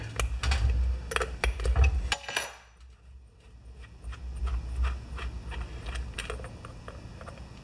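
Scattered light metal clicks and clinks as a small wrench turns the float bowl nut on a Briggs & Stratton mower carburetor and the bowl is worked loose by hand over a metal drain tray. The sound drops off briefly about three seconds in before the clicking picks up again.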